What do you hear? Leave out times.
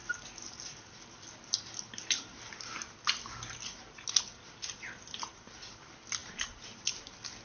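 Close-up chewing of rice and rohu fish curry eaten by hand.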